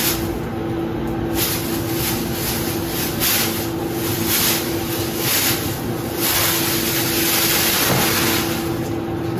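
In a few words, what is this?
plastic bag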